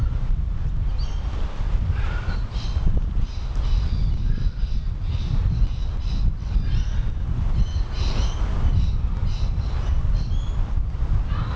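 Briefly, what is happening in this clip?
Wind rumbling on the microphone, with birds chirping in short, repeated calls over it.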